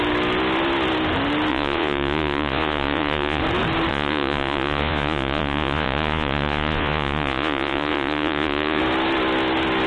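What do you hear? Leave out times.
Motorcycle engine running at speed under a heavy rush of wind on the microphone.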